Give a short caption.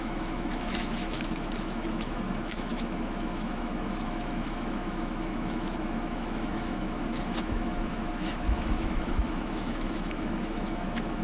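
Hands handling paper flowers and embellishments on a handmade card, pressing them into place.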